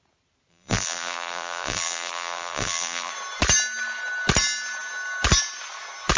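Suppressed AR-style rifle fired through a Yankee Hill Machine Phantom M2 .30 suppressor: seven shots in a steady rhythm of about one a second, starting about half a second in. Each shot leaves a lingering metallic ring.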